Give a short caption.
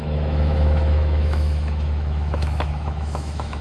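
Ratchet clicking in quick runs as a bolt on an outboard's starter motor is backed out, over a steady low hum.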